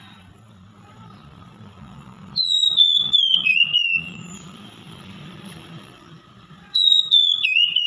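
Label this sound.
magpie-robin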